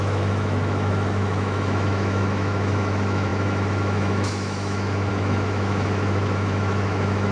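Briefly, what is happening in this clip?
Thyristor-based medium-frequency induction melting furnace running under power.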